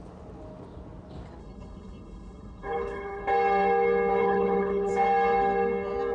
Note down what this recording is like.
Listening to the midday bells as conversations and all else goes by.